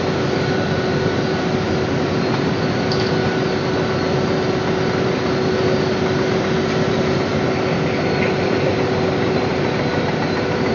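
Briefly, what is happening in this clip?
Steady drone of ship engines and machinery running, with several held tones over a constant rumble.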